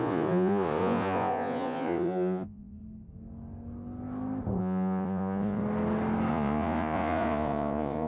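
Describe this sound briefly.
Audi TT RS's turbocharged 2.5-litre five-cylinder engine accelerating hard through the gears.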